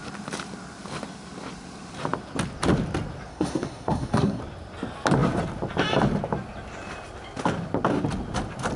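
Irregular knocks and thuds of wooden siding panels and boards being handled and taken off a pole barn.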